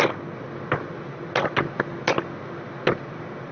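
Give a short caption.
Computer keyboard keystrokes: about a dozen single, sharp key clicks at irregular intervals, as braces, a new line and a semicolon are typed, over a faint steady hum.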